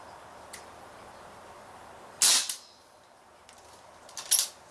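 A CO2-powered Umarex Smith & Wesson Model 29 BB revolver firing one shot about halfway through, a single sharp crack. A second, shorter sharp sound follows near the end.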